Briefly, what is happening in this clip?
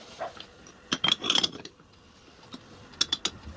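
Small metal lathe parts (gears, platform, clutch pieces) being handled and fitted by hand.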